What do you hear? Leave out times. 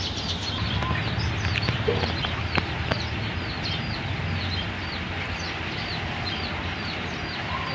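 Birds chirping.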